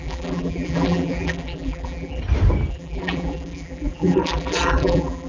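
Small birds chirping on and off in the background, with a short clattering, scraping burst of noise about four and a half seconds in.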